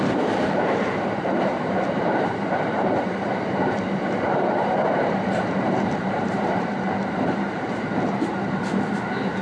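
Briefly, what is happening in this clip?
Marine Liner electric train running at speed over the Seto-Ohashi Bridge's steel truss deck, heard from the front cab: a steady rumble of wheels on rail with a constant low hum and a scatter of clacks.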